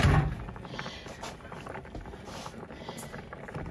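A single loud thump about a quarter second in, followed by faint scattered taps and low background noise.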